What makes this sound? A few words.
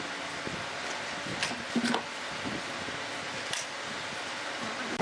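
metal ruler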